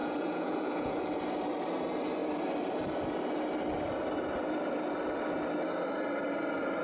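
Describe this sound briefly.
Radio-controlled scale Land Rover Defender crawler running as it crawls through mud and water, a steady motor drone whose pitch slides down and back up with the throttle.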